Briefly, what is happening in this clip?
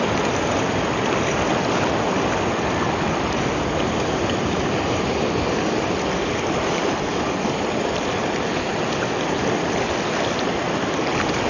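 Small sea waves washing steadily over shoreline rocks, an even rushing wash.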